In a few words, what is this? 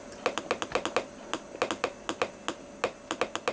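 clicking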